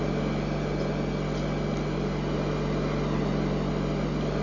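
Steady low electrical hum and hiss with no distinct sound event.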